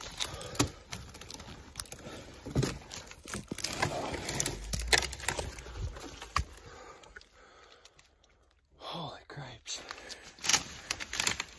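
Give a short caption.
Close rustling and scraping handling noise: a hand-held phone microphone rubbing on clothing and pack straps while branches and twigs brush past during a climb through brush. The crackling goes on irregularly.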